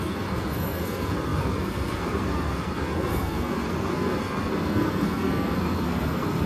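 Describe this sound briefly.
Loaded BOXN open freight wagons of a long goods train crossing a railway bridge overhead: a steady, unbroken running noise of steel wheels on the rails and bridge.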